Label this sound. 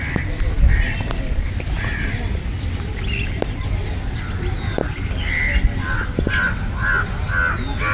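crow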